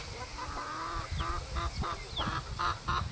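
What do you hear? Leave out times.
Aseel chickens calling.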